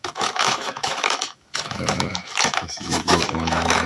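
Clear plastic toy packaging crinkling and clicking as it is handled, an irregular run of small crackles and taps.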